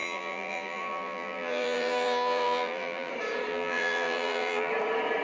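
O-gauge model diesel locomotive running along three-rail track, a continuous hum with several steady tones that shift in pitch a few times.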